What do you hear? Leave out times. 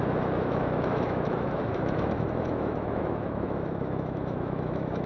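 A motorcycle engine running steadily at low speed on a rough dirt track, under a dense, even rush of wind and tyre noise.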